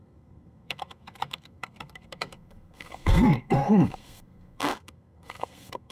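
Computer keyboard typing in scattered clicks, broken about three seconds in by a man's short two-part vocal sound whose pitch rises and falls, then a few more keystrokes.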